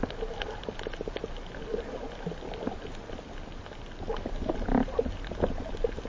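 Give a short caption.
Underwater water noise.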